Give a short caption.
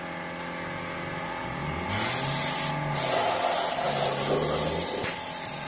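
Spray equipment for under-chassis painting: a machine drone with a steady whine.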